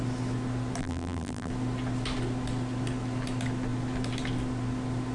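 Computer mouse and keyboard clicks, about ten irregular, unevenly spaced clicks, over a steady low hum.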